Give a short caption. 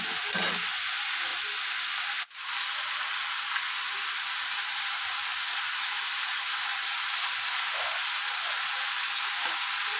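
Green beans, potato cubes and onion frying in oil in a steel kadhai, a steady sizzle.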